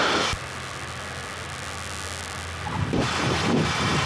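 Cockpit audio of a Cessna 172 in the landing flare and touchdown, heard through the headset intercom. A short rush of noise at the start cuts off abruptly, leaving a low steady engine-and-airflow hiss, and a thump comes about three seconds in as the wheels settle onto the runway.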